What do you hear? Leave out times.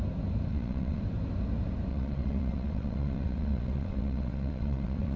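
Steady low rumble of a stationary car's idling engine heard from inside the cabin.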